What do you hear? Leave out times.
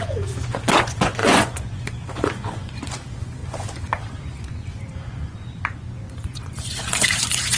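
Clay slurry poured from a plastic bucket through a coarse wire-mesh screen into a tub, straining out rocks and sand.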